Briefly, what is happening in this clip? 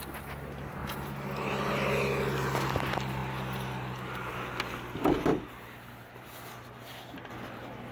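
Hood release pulled.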